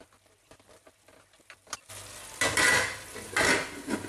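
After about two seconds of near silence, chicken and potatoes sizzle in an aluminium pot. Several sharp clatters over the sizzle come from the spatula against the pot and the aluminium lid being set on.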